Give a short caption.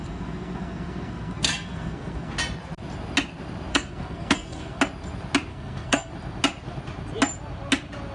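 Hammer strikes on a Hino 1J truck engine block during assembly.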